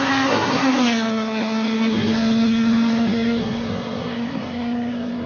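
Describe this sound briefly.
Audi quattro rally cars' turbocharged five-cylinder engines revving hard, the note climbing and dropping repeatedly with gear changes and lifts off the throttle as the cars pass.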